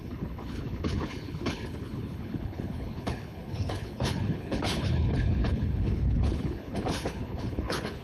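Passenger train coach running along the track, heard from its open doorway: a steady heavy rumble with irregular clacks as the wheels pass over rail joints.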